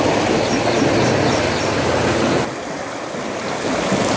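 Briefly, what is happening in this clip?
Steady rush of fast-flowing floodwater running along a street and drain.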